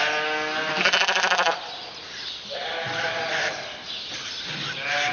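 Sheep bleating: three bleats, the first long and wavering towards its end, the second about a second long, the third starting near the end.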